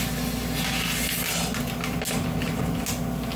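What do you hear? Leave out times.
Air being sucked by mouth through a drinking straw out of a Ziploc freezer bag to vacuum-pack a steak.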